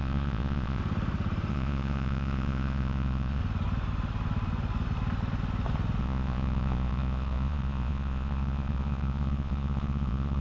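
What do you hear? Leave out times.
Motorcycles running along the road, heard as a steady low rumble from a GoPro on a moving bike.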